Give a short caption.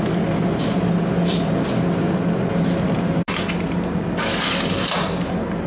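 A spatula spreading batter across a parchment-lined baking tray.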